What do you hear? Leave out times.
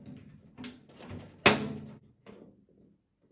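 Collapsible aluminium dog crate being handled: soft scraping and rattling.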